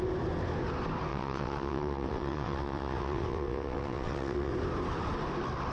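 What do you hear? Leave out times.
Indoor racing go-kart running continuously at race pace.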